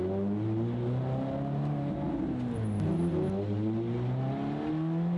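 Ferrari F430 Spider's V8 through a full Capristo exhaust, heard from inside the cabin while driving. The engine revs up, eases off in the middle, then revs up again.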